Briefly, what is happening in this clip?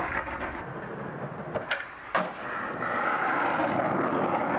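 Skateboard wheels rolling over pavement and asphalt, the rolling noise swelling and fading over several rides, with sharp clacks of the board striking the ground several times.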